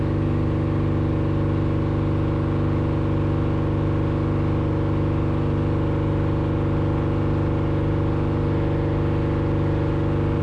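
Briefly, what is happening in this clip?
Twin-turbo LS V8 in a Ford Fairmont running steadily at about 2,900 rpm on a hub dyno, heard from inside the cabin.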